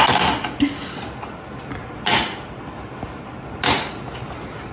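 Small items being dropped into a cup: a quick clatter of several clicks at the start, then single sharp clicks about two seconds in and again near four seconds as items land one at a time.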